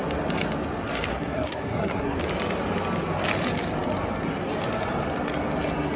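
Foil wrapper of a Bearbrick blind-box figure crinkling as it is torn open and handled, in irregular crackles with a louder rustle a little past halfway.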